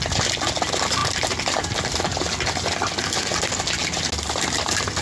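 Ducks and chickens pecking and dabbling at crushed wheat and poultry feed in shallow dishes: a fast, irregular clatter of small clicks and taps.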